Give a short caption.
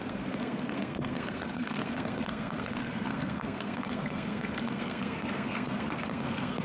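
Steady rain hiss with scattered sharp raindrop taps. Under it.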